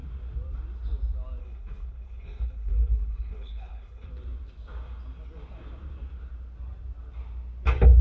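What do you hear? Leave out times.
Squash play on a wooden court: scattered sharp knocks of the ball off rackets and walls, with footsteps, over a steady low rumble.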